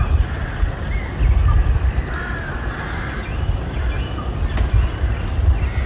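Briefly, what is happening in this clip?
Short bird calls scattered through.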